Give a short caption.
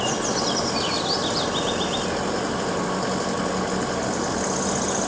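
Isuzu Elf aerial-platform truck running steadily at idle while its hydraulic boom lifts the work basket.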